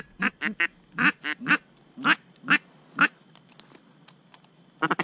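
Duck call blown in short, loud quacks: a quick string at the start, then single quacks about every half second, stopping about three seconds in before another fast string near the end.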